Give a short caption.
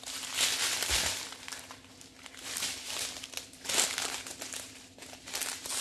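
Plastic packaging crinkling and rustling in irregular bursts as a strip of small bagged diamond painting drills is handled and unrolled. A faint steady hum runs underneath.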